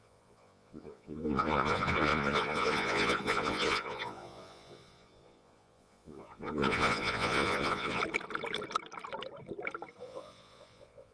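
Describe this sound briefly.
Scuba diver breathing out through a regulator underwater.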